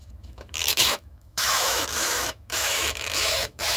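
Protective plastic film being peeled off the stainless steel lid of a mini grill sandwich maker. It comes away in a short pull about a second in, then three longer pulls of about a second each, with brief pauses between them.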